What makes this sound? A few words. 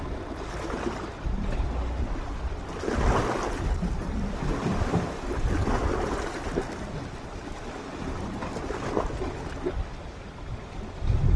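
ocean waves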